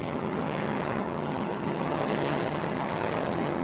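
A truck passing on the road: a steady rush of tyre and engine noise that rises over the first second and then holds.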